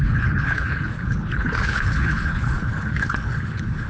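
Wind rumbling on the microphone, loudest right at the start, over a steady high whine and a few small clicks.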